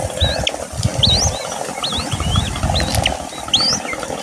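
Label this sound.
bird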